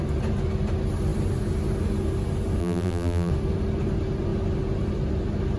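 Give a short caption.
Inside a Scania OmniCity single-decker bus on the move: the engine and drivetrain run with a steady whine over road noise.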